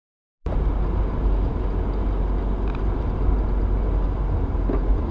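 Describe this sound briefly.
Steady low rumble of a car driving, heard from inside the cabin through a dashcam microphone.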